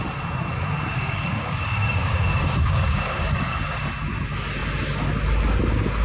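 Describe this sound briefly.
Jet airliner's engines running before takeoff.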